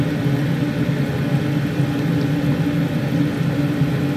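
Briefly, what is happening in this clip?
A pot of chicken broth at a rolling boil on a gas stove, a steady low rumble.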